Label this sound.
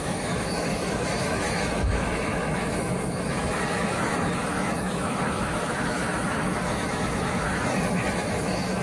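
gas torch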